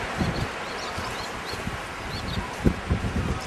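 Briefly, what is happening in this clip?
Seaside outdoor ambience.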